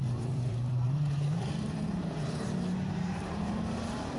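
Autocross race car engine running hard on the track, holding a steady note and then revving higher about one and a half seconds in, its pitch climbing in steps with a brief drop along the way.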